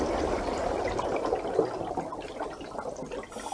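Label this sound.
water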